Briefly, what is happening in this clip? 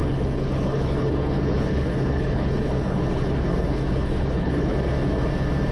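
Agusta AW119's single Pratt & Whitney PT6B turboshaft engine and main rotor running, heard from inside the cockpit: a loud, steady turbine whine over a pulsing low rotor beat.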